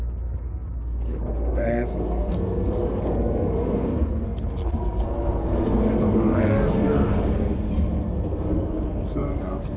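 Steady low rumble of vehicle traffic, swelling a little around the middle, with indistinct voices and small clicks from handling.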